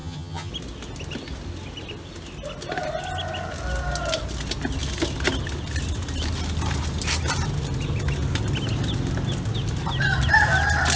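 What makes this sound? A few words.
chicken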